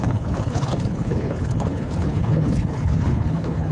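Vehicle driving over a gravel and dirt track: engine running under a low rumble, with tyres crunching and popping over loose stones, and wind on the microphone.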